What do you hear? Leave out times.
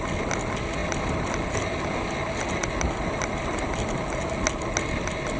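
Steady wind noise on the microphone and bicycle tyres rolling on pavement while riding, with a few faint ticks.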